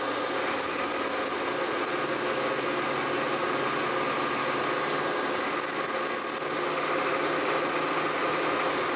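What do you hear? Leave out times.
Bridgeport milling machine running, its cutter taking the final-depth cut in the dovetail slot. A steady machining drone with a high-pitched squeal from the cut that drops out briefly several times.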